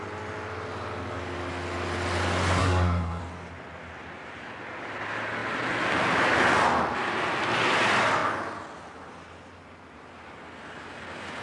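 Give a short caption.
Road traffic: cars passing by one after another, each rising and fading away.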